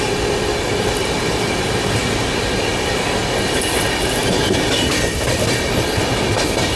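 Duronto Express train running along the track: a steady rolling rumble, with the wheels clicking over rail joints from about halfway through.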